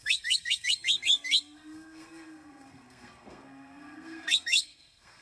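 A handler's whistle gives a quick run of about seven short rising notes, whistle commands to a herding dog working cattle; then a cow moos once, long and low, for about two and a half seconds, and two more quick rising whistle notes follow.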